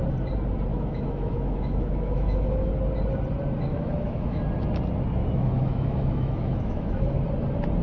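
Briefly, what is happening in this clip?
Volvo B7L single-deck bus heard from inside the passenger saloon while driving: steady engine and road rumble with a faint whine that drifts in pitch with speed.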